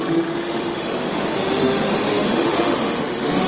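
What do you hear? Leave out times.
Small electric motor and servo whine from a model timber truck's loading crane as its grapple holds and lifts a bundle of logs, coming and going over a steady background din of a busy hall.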